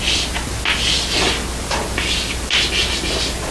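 Chalk writing on a chalkboard: about five sharp taps as the chalk strikes the board, with faint scratchy strokes between them.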